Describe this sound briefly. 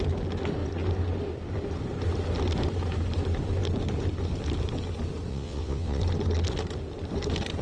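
Steady wind rush over the action camera's microphone while a mountain bike rides a dirt trail, mixed with tyre noise on the ground and scattered sharp knocks and rattles of the bike over bumps.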